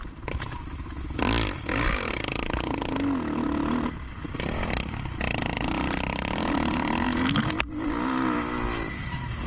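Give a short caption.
Motocross bike engine revving up and down over and over as it is ridden around a dirt track, heard from a helmet-mounted camera, with a few sharp knocks along the way.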